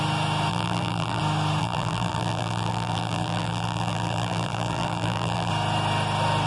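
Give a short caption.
1976 Wheel Horse D-160 garden tractor's engine running steadily while the tractor pushes snow with its front blade.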